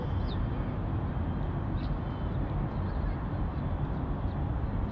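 Steady outdoor city ambience: an even low rumble, a faint thin high tone held throughout, and three or four short, faint high chirps scattered through it.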